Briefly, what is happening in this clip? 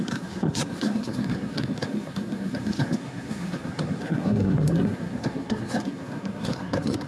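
Cabin noise inside a moving car: steady engine and road noise with scattered light ticks and pattering.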